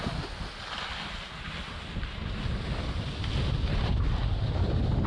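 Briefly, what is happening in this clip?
Wind buffeting the microphone of a moving skier's camera, with the hiss of skis sliding over packed snow.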